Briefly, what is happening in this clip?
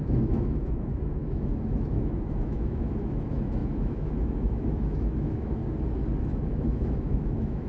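VLocity diesel railcar running steadily through a tunnel, a continuous low rumble with no let-up.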